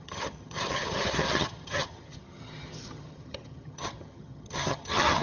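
Gloved hands working the rubber air intake tube at the throttle body: rubbing, scraping noises broken by several sharp clicks and knocks, loudest near the end.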